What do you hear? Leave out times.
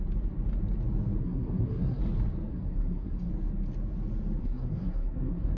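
Car interior: a steady low engine hum.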